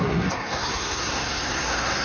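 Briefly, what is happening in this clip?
Small petrol engines on fire-service equipment being started and left running, one machine after another with abrupt changes between them. The first is a portable red power unit.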